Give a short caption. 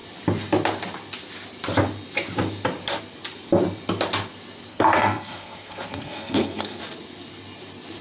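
Hand work on a sunmica laminate sheet: irregular scraping strokes and light clicks and taps of hard laminate and tools.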